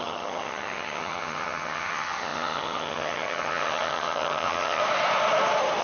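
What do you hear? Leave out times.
Cars passing on a highway bridge, the tyre and engine noise swelling and fading as each goes by.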